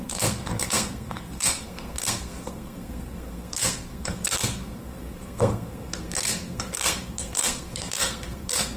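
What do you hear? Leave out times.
Dust-removal sticker dabbed again and again onto an iPhone's glass screen.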